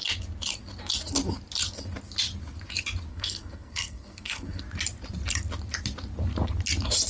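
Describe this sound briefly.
Close-miked chewing of mouthfuls of rice and dal eaten by hand, with many short sharp mouth clicks and smacks scattered throughout. A steady low hum runs underneath.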